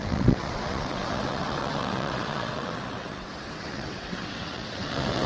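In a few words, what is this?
ocean waves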